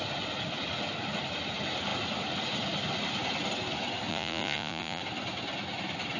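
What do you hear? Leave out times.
Kartar 4000 Crop Cruiser combine harvester running steadily while harvesting wheat: engine and threshing machinery drone.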